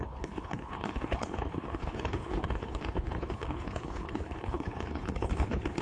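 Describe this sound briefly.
Fireworks display: a dense, irregular run of bangs and crackling bursts over a low rumble.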